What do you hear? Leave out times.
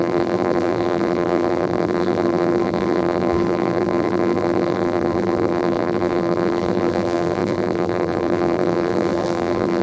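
A steady hum with one strong constant tone and a few fainter ones over an even hiss, unchanging throughout: the running background noise of an electrical appliance or fan in a small room.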